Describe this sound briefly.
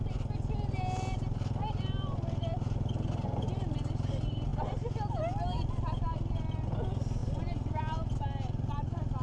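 Steady low drone of a small engine pulling an open cart along a dirt road, with road rumble under indistinct chatter and laughter.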